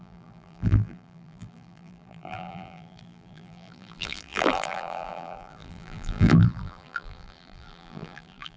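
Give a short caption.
Intermittent water splashes and knocks as a small brook trout is handled in a rubber-mesh landing net over the side of a small boat.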